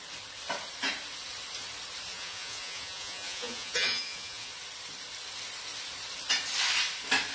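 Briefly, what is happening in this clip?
Cooked clams being spooned from a pan onto a plate.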